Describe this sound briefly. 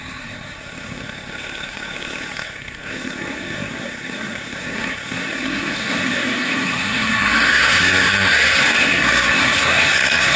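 Enduro motorcycle engine heard from the bike's own camera while riding, the revs rising and falling as the rider works the throttle, with wind on the microphone.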